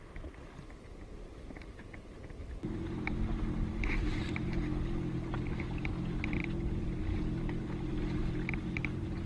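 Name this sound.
jet ski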